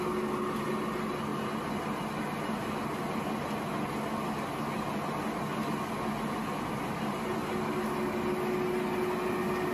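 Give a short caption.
Napkin tissue production line running: a steady mechanical whir and hum with a low held tone.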